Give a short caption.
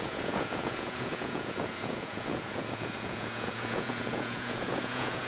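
Motorcycle engine running at road speed, heard from the rider's seat with wind rushing past.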